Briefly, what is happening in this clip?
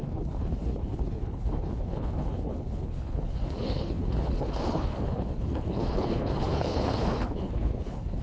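Wind buffeting an action camera's microphone in flight on a tandem paraglider.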